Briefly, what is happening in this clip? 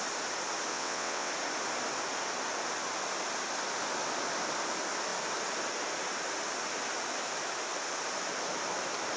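Steady rushing noise of sea surf on the beach, even throughout, with a constant high hiss on top.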